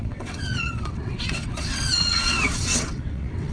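Kitten meowing twice, high-pitched and falling in pitch, the second call louder and longer, with some rustling of bedding.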